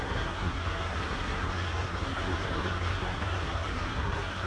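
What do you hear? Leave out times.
Sport motorcycle cruising at steady highway speed, heard from the rider's position: a steady engine drone under heavy wind rush on the microphone. The engine note shifts slightly late on.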